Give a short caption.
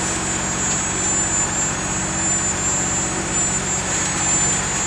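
Small tractor's engine running steadily, an even low hum, with a steady thin high whine above it.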